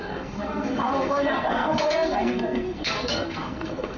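Soft background voices in a restaurant, with a few sharp clinks of tableware: one about two seconds in and two close together just after three seconds.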